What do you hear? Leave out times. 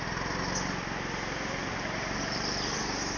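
Go-kart engine running hard, heard from on board the kart, its pitch rising and falling as the throttle opens and lifts for corners.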